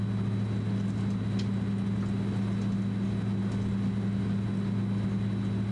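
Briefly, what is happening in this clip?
Cabin noise inside a Boeing 767-300 taxiing, its turbofan engines at taxi power: a steady, even low hum with a faint thin high whine above it.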